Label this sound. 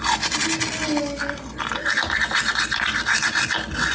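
toothbrush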